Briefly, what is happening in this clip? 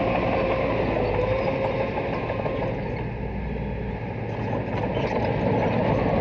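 Small bulldozer's diesel engine running under work, with a steady high whine and mechanical clatter.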